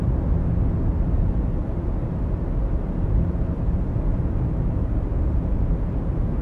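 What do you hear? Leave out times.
Steady low rumble of a car driving at speed through a road tunnel, tyre and engine noise heard from inside the cabin, unchanging throughout.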